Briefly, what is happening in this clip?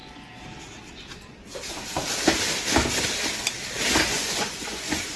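Hand handling noise.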